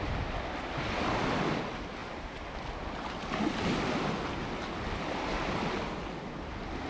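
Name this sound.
sea waves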